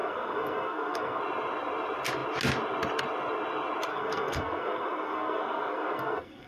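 Multimeter probe tips and fingers clicking and tapping at the USB port of a Pioneer DEH-249UB car stereo: a few sharp clicks between about two and four and a half seconds in, the loudest near the middle. A steady hiss with a faint hum runs underneath and cuts off suddenly about six seconds in.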